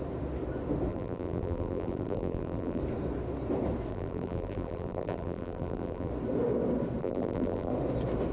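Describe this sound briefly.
Nankai 30000 series electric multiple unit running at speed, heard from the driver's cab.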